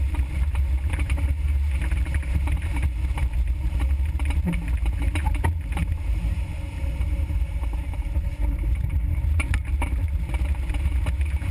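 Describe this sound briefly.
Engine of an off-road 4x4 running steadily at low trail speed, heard through a vehicle-mounted camera, with a heavy low rumble and occasional knocks and rattles over the bumps.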